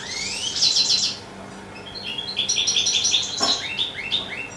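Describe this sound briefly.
European goldfinch singing.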